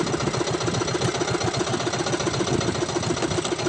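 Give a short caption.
Outrigger fishing boat's engine running steadily with a fast, even chugging beat.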